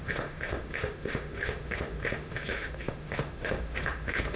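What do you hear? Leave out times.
A deck of cards being shuffled by hand.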